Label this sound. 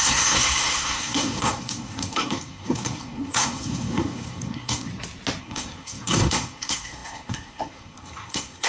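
frying pan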